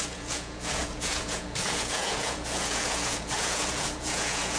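Crinkle-cut kraft paper shred and tissue paper rustling and crackling in irregular bursts as hands press the shred down and tuck it around items in a shipping box.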